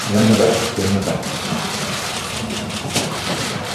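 Scattered sharp clicks of press photographers' camera shutters during a group photo, the loudest about three seconds in, over a steady room background noise. A man's voice calls out briefly at the start.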